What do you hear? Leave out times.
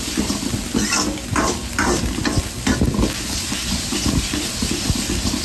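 Noodles and shredded cabbage sizzling in a hot wok, with a metal ladle scraping and clanking against the pan in quick, irregular strokes.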